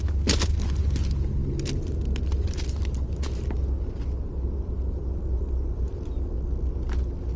Railway line, Staten Island
footsteps, power line crackle, water